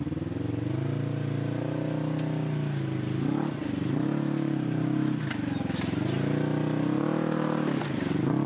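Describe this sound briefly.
Polaris RZR side-by-side's engine crawling up a steep rocky hill climb.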